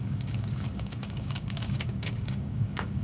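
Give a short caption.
Trading cards being handled with a light rustle and scattered small ticks.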